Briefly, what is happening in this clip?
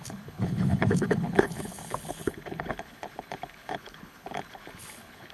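Scuba diver breathing through a regulator underwater.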